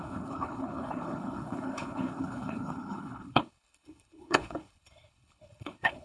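HO scale model diesel locomotive running along the track as it moves freight cars, with light clicks from the wheels; it stops abruptly about three and a half seconds in. A few sharp clicks and taps follow as a hand works at the cars.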